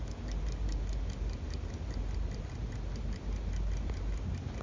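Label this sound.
clock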